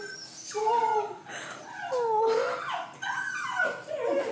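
Small dog whining and whimpering in excited greeting, a string of high, wavering cries that rise and fall in pitch.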